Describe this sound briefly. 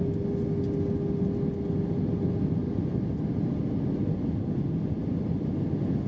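Steady cabin noise inside an Airbus A320-232 on the descent to land: the rush of air along the fuselage with the drone of its IAE V2500 engines.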